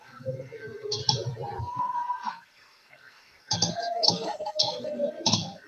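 Computer mouse clicking, about seven sharp clicks spread over a few seconds, over a faint low murmur.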